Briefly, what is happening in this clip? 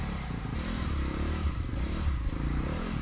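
2015 Yamaha YZ250FX's 250 cc four-stroke single-cylinder dirt bike engine idling.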